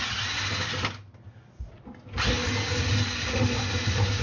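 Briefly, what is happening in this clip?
Cordless drill spinning a rotary vent brush on a flexible rod inside a rigid galvanized metal dryer vent pipe.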